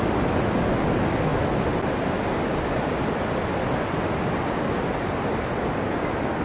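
Ocean surf breaking and washing steadily onto a sandy beach.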